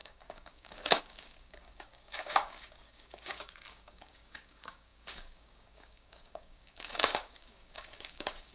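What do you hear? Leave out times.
Clear plastic shrink-wrap being torn and crinkled off a sealed trading card box, in an irregular run of crackles with a few sharper snaps.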